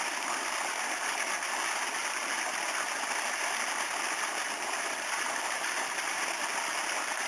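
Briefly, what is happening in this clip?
Steady, even rushing noise, like running water, with no breaks or separate events.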